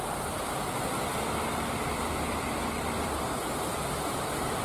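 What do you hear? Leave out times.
Steady rush of surf and wind.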